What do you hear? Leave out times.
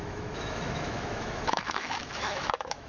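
Car tyres rolling over and crushing plastic cups of liquid and a plastic drink bottle: sharp crackles and pops of breaking plastic over steady tyre and car noise, in several separate takes that cut in and out abruptly.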